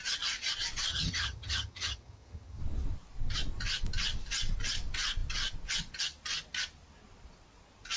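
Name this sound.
paintbrush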